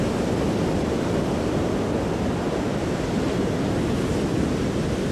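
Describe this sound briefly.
Large ocean waves breaking.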